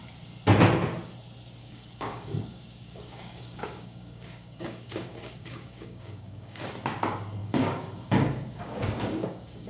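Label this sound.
cooking pan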